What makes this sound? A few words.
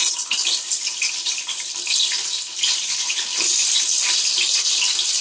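frying oil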